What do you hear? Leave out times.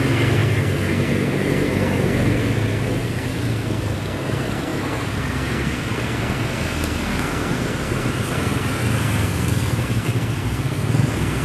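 Steady road traffic, mostly motorbikes passing along the street, with engines rising and fading as they go by.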